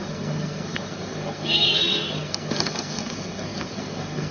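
Paper invoice handled and crinkled against a steady low hum, with a brief high-pitched tone about two seconds in.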